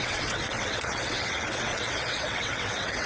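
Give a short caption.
Steady rushing of a flowing stream, even and unbroken, with a continuous high hiss over it.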